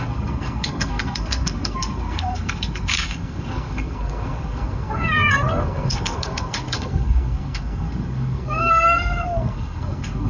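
Domestic cats meowing twice: a wavering meow about five seconds in and a single rising-and-falling meow about nine seconds in. Light clicks are scattered throughout over a low steady background hum.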